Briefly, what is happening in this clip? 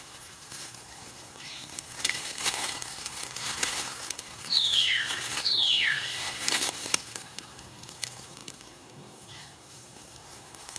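Dry fallen leaves rustling and crackling as long-tailed macaques move and forage over them.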